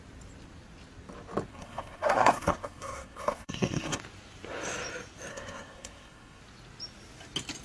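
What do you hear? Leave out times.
Rasping scrapes of a wooden stick rubbed hard along a wet steel knife blade.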